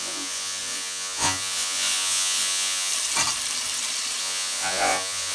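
Potato slices going into hot oil and fried masala in a metal pot and sizzling, the hiss growing louder as more pieces go in. Three short knocks as pieces land or touch the spoon and pot.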